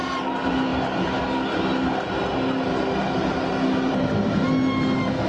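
Football stadium crowd roaring steadily, with long, steady horn notes sounding over the din again and again.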